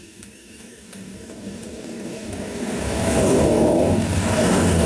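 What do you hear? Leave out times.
Highway traffic passing, heard from inside a car parked on the shoulder.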